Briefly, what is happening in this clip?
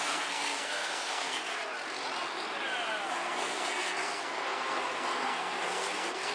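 Several RaceSaver 305 sprint cars' V8 engines racing at once, their pitch rising and falling over and over as they accelerate and lift past.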